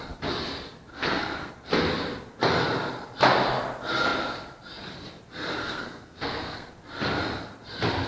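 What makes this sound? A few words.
breathing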